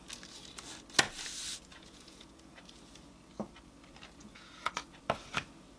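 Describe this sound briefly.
Food-prep handling noise at a kitchen counter.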